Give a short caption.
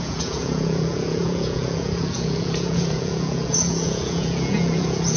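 A steady motor drone, with short high-pitched ticks now and then over it.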